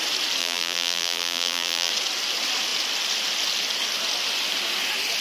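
Steady rush of flowing stream water, an even hiss with no breaks or changes.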